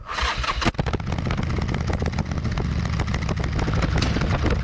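Harley-Davidson motorcycle's V-twin engine running, picking up about half a second in and then holding a steady, even beat.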